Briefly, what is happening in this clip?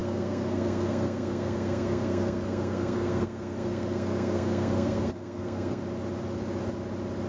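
Engine of a wooden river tour boat running steadily under way.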